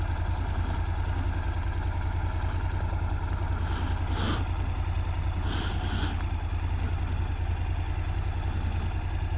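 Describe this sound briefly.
Honda NC750's parallel-twin engine running steadily while the motorcycle is ridden, with wind rush on the handlebar-mounted camera.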